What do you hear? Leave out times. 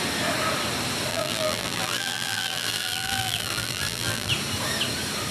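Wind blowing ahead of a rainstorm.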